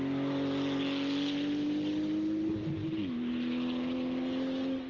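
Porsche 911 GT2 RS Clubsport 25's 3.8-litre twin-turbo flat-six driving past. The engine note holds a steady pitch, drops a step about three seconds in, and fades near the end as the car pulls away.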